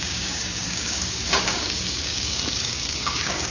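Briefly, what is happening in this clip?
Fish fillet sizzling in oil in a nonstick frying pan, with a few sharp knocks and scrapes of a fork and spatula against the pan.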